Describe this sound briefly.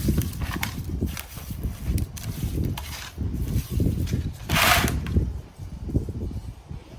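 Hands rubbing salt and pepper into raw lamb shanks on a metal tray.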